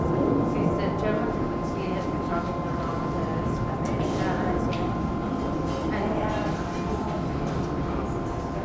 Central, Berlin Mitte - yard ambience
Hinterhof, entrance area of Central cinema
(Sony PCM D50)